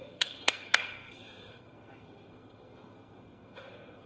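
Three sharp hand claps about a quarter second apart within the first second, followed by steady low room noise.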